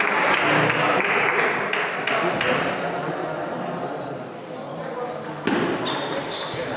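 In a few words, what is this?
table tennis ball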